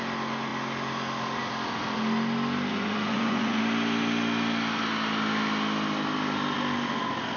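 Repaired golf cart's engine running. About two seconds in it speeds up, holds at the higher speed, and drops back near the end.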